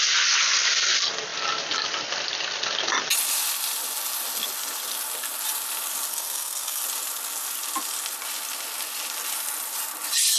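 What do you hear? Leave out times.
Flank steak searing in smoking-hot bacon fat in a stainless steel frying pan: a loud sizzle as the meat goes in, settling to a steady sizzle.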